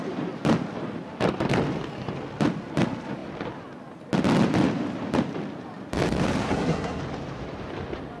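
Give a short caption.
Aerial fireworks display: shells bursting in a rapid, continuous barrage of sharp bangs and crackles.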